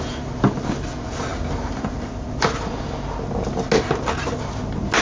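A few short, sharp taps and clicks of hands handling a cardboard power supply box still closed with its factory seal tape, about four over five seconds with quiet between.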